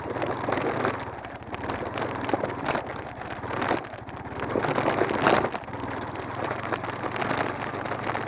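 Motorcycle engine running at a steady low pitch, under uneven rushing noise from wind on the microphone.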